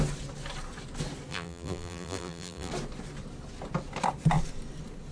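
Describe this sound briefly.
Trading card boxes, packs and plastic cases being handled on a tabletop: scattered clicks and knocks with soft handling noise between them.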